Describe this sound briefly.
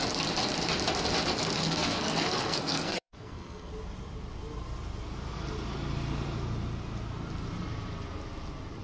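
Heavy rain falling steadily, a dense even hiss of downpour on roofs and a flooded street.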